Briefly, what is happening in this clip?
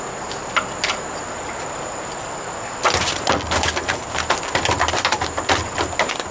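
Steady high-pitched chirring of insects.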